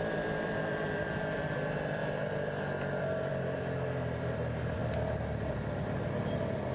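Racing motorcycle's engine running under load through a corner, holding a fairly steady pitch, heard from a camera mounted on the bike with wind rushing past.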